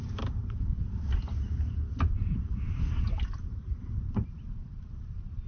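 Water lapping and dripping around a kayak, over a steady low rumble, with scattered light clicks and splashes and a short hiss about two and a half seconds in.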